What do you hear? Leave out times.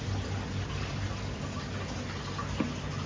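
Steady running water with a low, constant machine hum.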